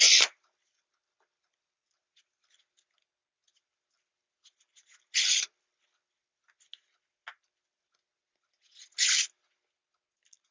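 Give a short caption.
Yarn being drawn through crocheted stitches as an ear is sewn onto a stuffed crochet piece.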